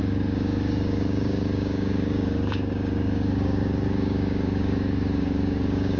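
Suzuki RF600 four-cylinder motorcycle engine in an off-road buggy, running steadily at low revs with an even, unchanging note.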